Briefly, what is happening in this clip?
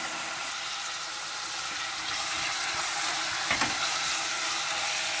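Diced beef, onions and carrots frying in oil in a pot over high heat while being stirred with a spatula: a steady sizzling hiss.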